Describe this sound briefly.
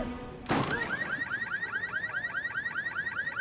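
A shout of "No!".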